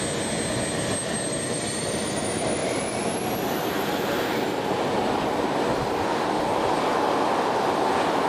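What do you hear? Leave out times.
Model jet turbine running with a steady rush and a high whine.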